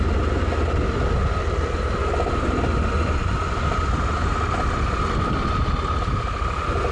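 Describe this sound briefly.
Motorcycle riding at a steady pace: a constant engine drone with a steady whine, and wind rushing over the microphone.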